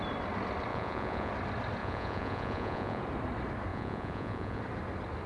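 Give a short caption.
Twin-engine Airbus jet airliner at takeoff power, a loud steady rumble that carries on as it climbs away.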